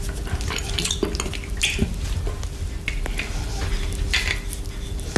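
Close-miked wet mouth sounds from licking and sucking a chocolate lollipop coated in whipped cream: irregular smacks and clicks, with one sharper click near the end.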